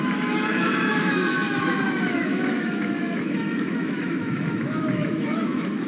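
Audience cheering and applauding, a dense crowd noise with voices calling out over it.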